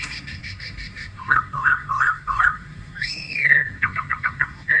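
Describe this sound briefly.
Black-throated laughingthrush singing.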